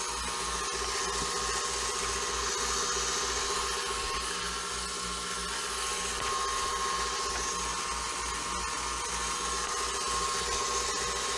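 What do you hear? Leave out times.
CNC mini mill spindle running a 3/8-inch end mill at 2500 RPM through its milling program, a steady mechanical whine.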